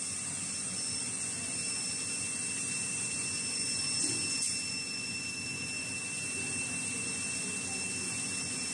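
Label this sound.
coiling machine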